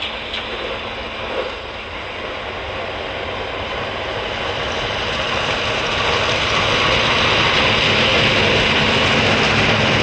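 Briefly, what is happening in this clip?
John Deere 6530 tractor working with its snow plough, driving past.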